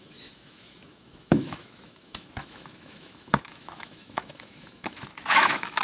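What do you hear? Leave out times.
Dry red dirt balls being crushed and crumbled by hand, with gritty crackling and rustling of the powdery dirt.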